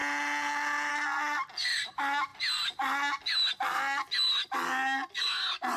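Donkey braying: one long held note, then a run of rapid alternating higher and lower notes, the hee-haw.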